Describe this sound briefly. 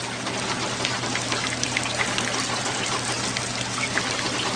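Water trickling and dripping through stacked barley fodder sprouting trays, many small drips over a steady flow. A steady low hum runs underneath.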